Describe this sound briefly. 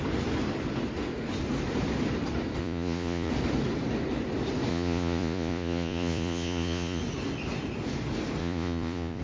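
R62A subway trains on an elevated line. One pulls away with a rising motor whine while another rolls close past, its wheels clicking steadily over the rail joints.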